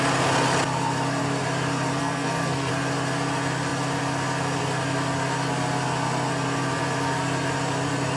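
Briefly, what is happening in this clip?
Tractor diesel engine running steadily.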